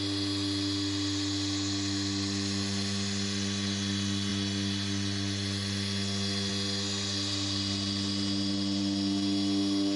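Ryobi cordless dual-action polisher running steadily at polishing speed, a continuous motor hum.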